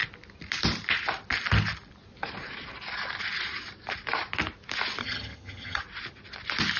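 Packaging and a small battery pack handled up close: a few sharp taps and knocks about a second in, a couple of seconds of crinkling and rustling, then more scattered clicks and rustles.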